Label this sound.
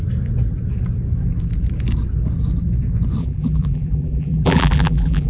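rumble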